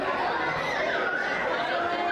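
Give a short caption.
Crowd of people talking at once in a busy cafeteria: a steady babble of overlapping voices, with no single voice standing out.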